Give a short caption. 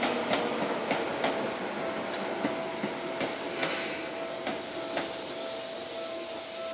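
Seibu 20000-series electric train pulling in and passing close by. Its inverter motor whine falls steadily in pitch as it slows, and its wheels click over the rail joints.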